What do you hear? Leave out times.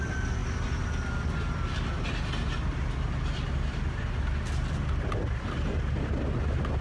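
Lavatory service truck's engine running steadily, a low continuous hum.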